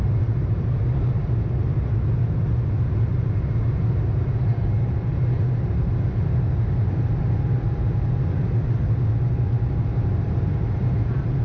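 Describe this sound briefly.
Steady low cabin rumble of an Embraer E190 taxiing, its two GE CF34-10E turbofans at low thrust, heard from a seat over the wing.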